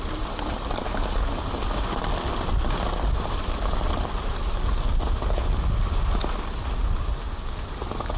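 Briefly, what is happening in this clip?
Low rumble of wind on the microphone over light crackling and a few small clicks from hands handling fishing line, a plastic line frame and a freshly caught giant river prawn.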